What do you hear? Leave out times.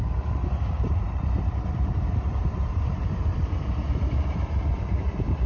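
Engine of a red grain truck loaded with soybeans, running with a steady low rumble as the truck moves out past.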